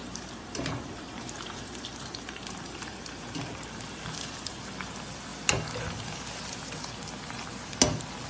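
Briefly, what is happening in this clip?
Readymade cheese balls deep-frying in a kadai of hot oil: a steady crackling sizzle full of small pops.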